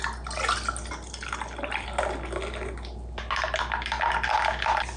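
Milk poured from a carton over ice in a glass mug, with ice cubes crackling and clinking against the glass; the clinking and splashing grow denser near the end.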